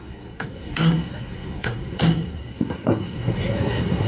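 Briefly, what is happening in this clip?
About eight separate hammer strikes, unevenly spaced, on a steel pipe drift, each a sharp knock with a short ring. They drive a new 6004 ball bearing down into the AC compressor's belt-tensioner pulley held in a bench vise.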